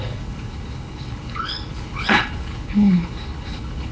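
A child's high voice faintly in the background, a single sharp click a little over two seconds in, and a short low hum near the end.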